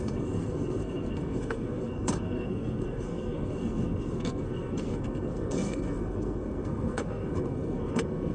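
Steady low rumble of a car cruising at speed on a highway, heard from inside the cabin: engine and tyre noise at an even level. Three sharp clicks cut through it, one a little over one and a half seconds in and two close together near the end.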